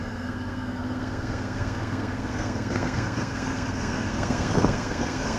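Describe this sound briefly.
Motorcycle engine running at a steady pitch while riding along a dirt track, with wind noise and a couple of faint knocks.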